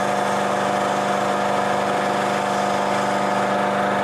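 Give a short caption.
Diesel common-rail injector test stand, with eight injectors and large-bore fittings in both fuel rails, running steadily at idle with rail pressure holding around 23,600 psi: a constant, even machine hum with no change in pitch.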